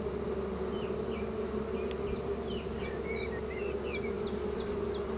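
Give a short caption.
Honeybees humming steadily at a hive entrance, many bees fanning and flying in close: the sound of an active colony.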